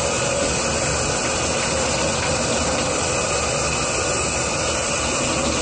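Kitchen faucet running water steadily into the sink, an even hiss.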